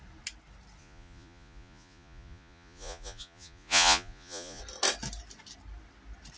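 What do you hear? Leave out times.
Hand crafting noises: sharp clicks from wire cutters snipping the thin wire stems of paper roses, and several stretches of rustling and crinkling from handling a plastic packet.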